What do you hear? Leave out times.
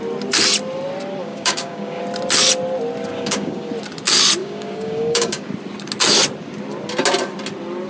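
Cordless impact wrench loosening the lug nuts on a car's rear wheel.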